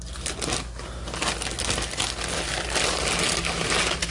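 Small plastic zip-lock bags of beads crinkling and rustling as they are handled, in irregular bursts that are busiest near the end.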